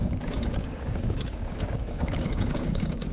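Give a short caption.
Mountain bike ridden over rough dirt singletrack: steady wind noise on the microphone and tyre rumble, with frequent rattling knocks from the bike jolting over bumps.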